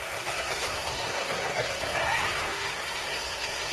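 Scale RC crawler trucks driving across wooden boardwalk planks. Their small electric motors and gears whine, and the pitch wavers and rises about two seconds in as the throttle changes.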